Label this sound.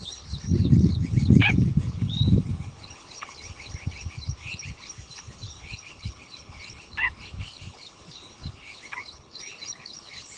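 francolin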